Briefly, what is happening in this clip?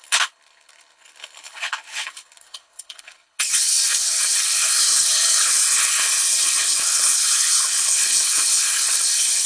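Scattered light knocks and clicks of tools and clamps being set on a plywood sheet.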